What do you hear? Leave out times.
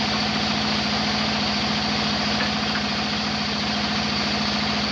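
Large wheel band saw running with a steady hum while its blade cuts wood pushed through by hand.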